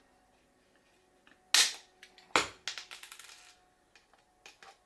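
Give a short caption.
Hand pop-rivet gun pulling 3 mm aluminium dome rivets: a string of sharp snaps and clicks as the tool is squeezed and the steel mandrels break off.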